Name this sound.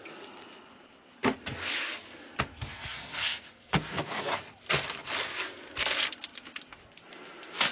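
objects handled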